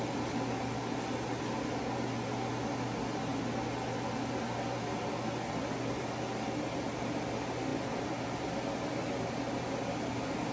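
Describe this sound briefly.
Steady fan-like hum and hiss of a ventilation unit.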